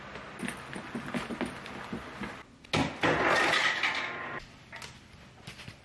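Clattering and rustling as household containers are handled, with a louder rattling burst lasting about a second and a half in the middle.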